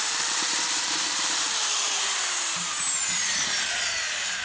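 SDS drill spinning a spiral paddle mixer through sand-and-cement mortar in a bucket, its motor whining at a steady pitch. About one and a half seconds in it is let off and the motor winds down, the whine falling in pitch and fading.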